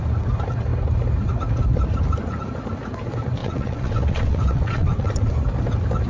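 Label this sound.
golf cart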